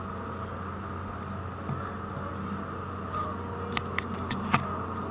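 A ferry's engines and machinery keep up a steady, low humming drone on the passenger deck. A few short sharp clicks or knocks fall close together about three and a half to four and a half seconds in.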